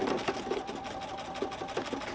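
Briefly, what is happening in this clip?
Home exercise machine running under steady use: a fast, even mechanical whir made of rapid fine ticks with a steady hum.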